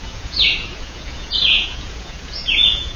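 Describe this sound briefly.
A bird calling over and over.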